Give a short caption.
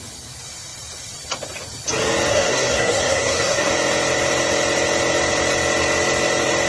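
A few light metallic clicks of hand-work.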